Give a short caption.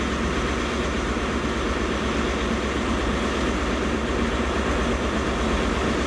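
Double-headed diesel freight train, a Class 60 locomotive leading with a Class 66 behind, running slowly: a steady engine and wheel noise that grows slightly louder as it approaches.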